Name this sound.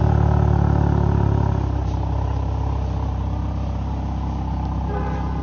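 car engine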